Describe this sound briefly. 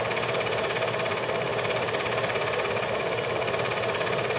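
8mm film projector running: a steady mechanical whirr that does not change, even when the picture cuts from birds on the sand to the open sea.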